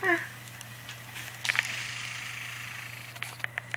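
A baby's short squeal, sliding down in pitch, just after the start, followed by a few soft clicks and rustles close to the microphone over a steady low hum.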